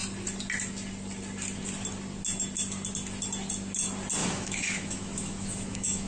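An egg being cracked and its shell pulled apart by hand over a steel tumbler: a scatter of light clicks and clinks, a cluster of them about two to two and a half seconds in, over a steady low hum.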